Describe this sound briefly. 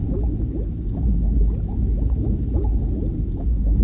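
Water bubbling and gurgling steadily: a dense, low, unbroken patter of small bubbles.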